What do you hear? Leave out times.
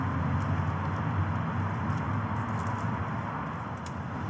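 Steady noise of heavy motorway and roundabout traffic, with a few light clicks and rustles as tent poles and fabric are handled.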